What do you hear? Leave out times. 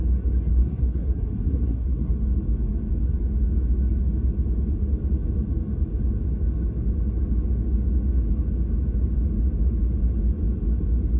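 Cabin noise inside a KLM Boeing 737-700 on the ground after landing: a steady low rumble from its CFM56-7B engines at idle, heard through the fuselage.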